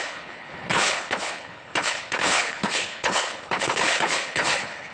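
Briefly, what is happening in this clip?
A 100-count strip of Black Cat firecrackers going off: a rapid, irregular string of sharp bangs, some in quick clusters and some spaced out.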